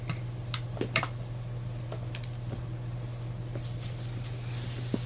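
Scattered small clicks and taps of plastic dolls and toy furniture being handled and moved by hand, over a steady low hum.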